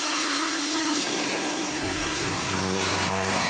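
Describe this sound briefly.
ALZRC Devil 380 FAST electric RC helicopter in flight: the high whine of its motor and spinning main and tail rotors, its pitch sliding down and up as the helicopter flies past and manoeuvres.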